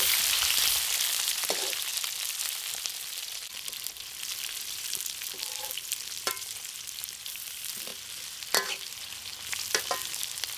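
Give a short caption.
Vegetables frying in hot oil in a steel wok.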